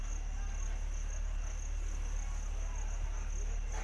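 Insects chirping in a steady, high, pulsing drone over a steady low rumble, with a single brief click near the end.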